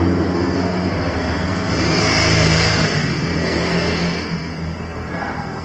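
A car driving past: a rush of noise that swells to its loudest about halfway through and then fades, over a steady low hum.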